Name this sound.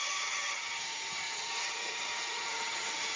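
circular saw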